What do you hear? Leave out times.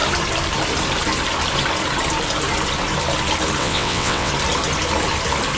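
Water pouring in thin streams from bowl to bowl of a tiered cascade fountain, a steady trickling splash into the pooled water below.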